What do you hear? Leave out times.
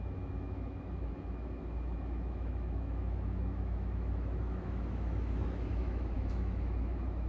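Sotetsu 9000 series electric train standing still, its onboard equipment humming steadily over a low rumble, with a faint steady high whine.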